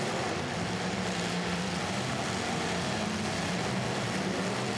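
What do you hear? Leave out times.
Several demolition derby cars' engines revving hard, their pitch rising and falling again and again as the cars push against each other, echoing in an indoor arena.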